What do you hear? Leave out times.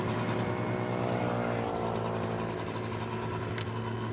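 Rice combine harvester running steadily as it works through the paddy, its engine a constant drone with a steady whine above it. The pitch shifts a few times as it works.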